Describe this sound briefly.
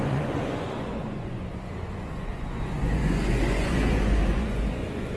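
Road traffic noise.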